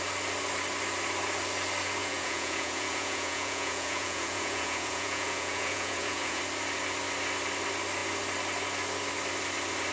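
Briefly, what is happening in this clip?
A belt grinder running as a small metal part is held against the belt, a loud steady hiss with a low hum.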